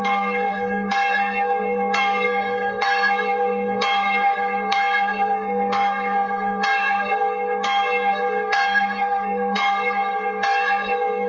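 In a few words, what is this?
church bell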